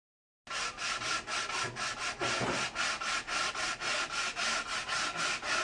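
Hand tool rubbing back and forth over a wooden board in quick even strokes, about five a second, starting abruptly about half a second in.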